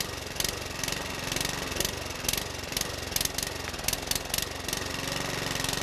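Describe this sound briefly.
Mountfield HP164 mower's RS100 100cc overhead-valve engine running unevenly, hunting, its speed wandering up and down.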